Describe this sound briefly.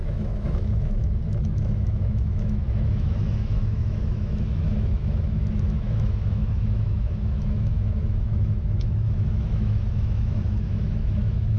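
Wind buffeting the microphone of a camera riding along on a road bike, a loud, steady low rumble.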